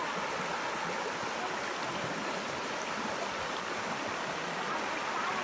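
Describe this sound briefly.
Shallow stream running over rocks: a steady rush of water.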